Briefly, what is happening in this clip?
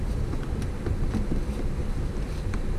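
Plastic fog light bezel being handled and pressed onto the bumper while its clips are lined up.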